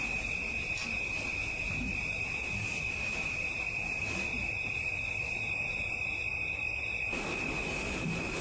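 A steady, high-pitched tone or trill that does not waver, over a faint background hiss, with a couple of soft knocks.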